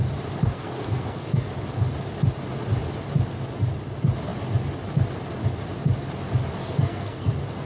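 Heavy rain drumming on a car with the windscreen wipers running, a short low thump about once a second as the blades sweep, over a steady low engine hum.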